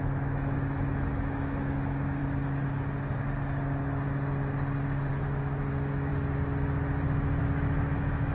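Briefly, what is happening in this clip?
Steady vehicle and engine noise.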